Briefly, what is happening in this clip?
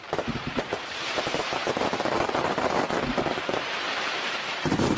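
Fireworks bursting and crackling over a steady hiss.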